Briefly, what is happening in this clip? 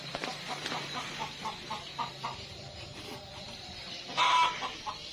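Chickens clucking.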